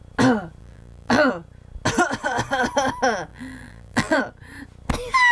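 A voice making short wordless grunts and hums, each sliding down in pitch, a busier stretch of sounds in the middle, then a couple of higher sliding cries near the end.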